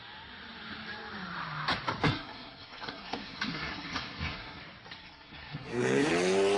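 A car on a wet road, the hiss of its tyres on the water growing louder, then crashing about one and a half seconds in: two loud impacts with breaking, followed by scattered clatter of debris. Near the end a car engine revs up hard and holds high.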